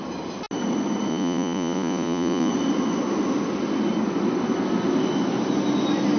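Transtech Artic low-floor tram passing close: a steady rumble of wheels on the rails with a faint, steady high-pitched tone over it. The sound breaks off for an instant less than a second in, then comes back louder.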